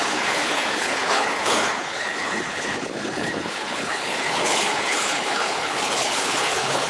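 A train running on elevated railway tracks, heard as a steady rail rumble and clatter under street noise, with a faint thin squealing tone from the wheels.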